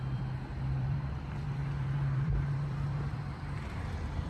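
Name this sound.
engine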